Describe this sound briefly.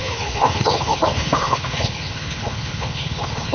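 A flock of chickens clucking, the clucks coming in scattered clusters.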